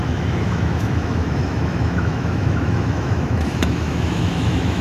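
Mixed freight train rolling past, a steady low rumble of wagons on the rails, with one sharp click a little under four seconds in.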